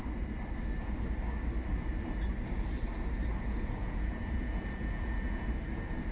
Yangmei City, Taoyuan County - High-speed rail train
inside the High-speed rail train, Sony PCM D50 + Soundman OKM II
桃園縣 (Taoyuan County), 中華民國, 12 May 2013, ~19:00